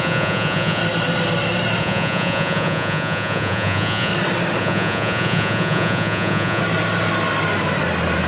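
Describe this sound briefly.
Caterpillar crawler bulldozer's diesel engine running steadily under load while the dozer works through a muddy river, with a high whine above the engine note.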